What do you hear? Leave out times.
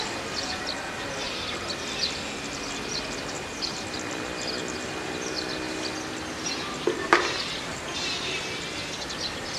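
Pond-side ambience.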